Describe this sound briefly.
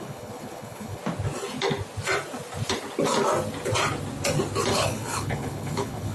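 A steel spoon stirring a thick tomato-onion masala in a stainless steel kadai, scraping and clinking against the pan.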